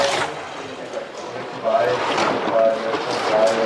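A skeleton sled's steel runners rushing and scraping over the ice of the bobsleigh track as the slider passes the trackside microphones. The noise dips about a second in and swells again around two seconds in.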